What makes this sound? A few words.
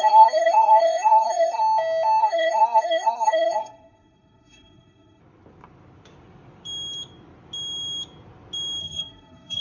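fire alarm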